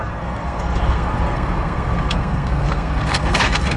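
Steady low rumble of a car's idling engine heard inside the cabin, with a few short clicks near the end.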